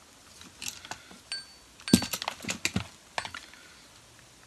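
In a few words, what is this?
hand tools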